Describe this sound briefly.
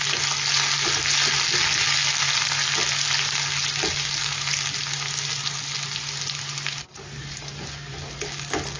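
A tempering of mustard seeds, dried red chillies, curry leaves and sliced shallots frying in hot coconut oil in a pan: a steady crackling sizzle, stirred.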